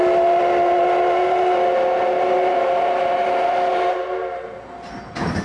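Steam whistle of a Type C58 steam locomotive, heard from a passenger car behind it: one steady, chord-like blast of about four seconds that then fades out. About a second and a half later comes a short, loud burst of noise.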